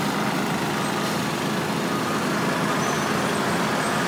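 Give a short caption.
Diesel engines of a tanker truck and a Case skid-steer loader running steadily while working in shallow floodwater. A constant low hum sits under a noisy rush.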